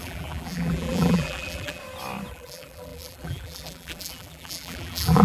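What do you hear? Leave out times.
Lioness growls in short bouts.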